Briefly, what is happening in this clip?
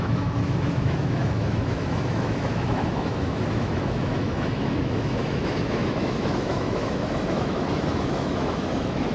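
Freight train passing close by.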